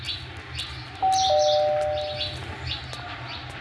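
Doorbell ringing ding-dong: a higher note about a second in, then a lower note, both ringing out for about a second. Birds chirp in short calls throughout, over a low steady rumble.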